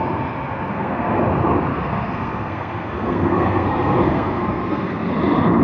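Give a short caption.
Jet engine noise from a Southwest Airlines Boeing 737's two turbofans as it climbs overhead.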